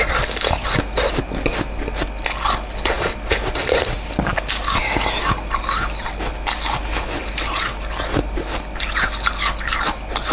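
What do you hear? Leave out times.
A person biting and chewing slushy ice: a run of sharp, irregular crunches.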